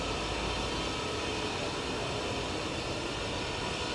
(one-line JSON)
{"title": "Dominikánská, Brno-střed-Brno-město, Czechia - morning traffic", "date": "2018-10-31 07:33:00", "description": "what you can hear early morning, from the window of the guest room of the Brno art house.", "latitude": "49.19", "longitude": "16.61", "altitude": "233", "timezone": "GMT+1"}